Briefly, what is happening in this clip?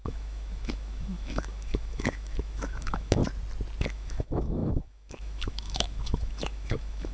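Hot chili pepper being bitten and chewed, close to a headset boom microphone.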